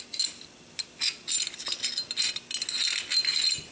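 Light metallic clicking and clinking of steel pistol parts: the Norinco 213's barrel bushing being turned and the barrel and bushing worked out of the slide. The clicks come in a ragged run, busiest just before the end.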